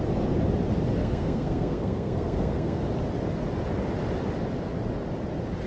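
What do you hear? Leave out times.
Ocean waves breaking in surf.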